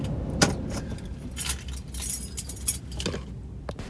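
A bunch of keys jingling in a few short rattles, over a faint low rumble.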